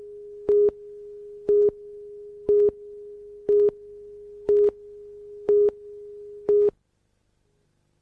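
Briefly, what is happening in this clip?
Videotape countdown-leader tone.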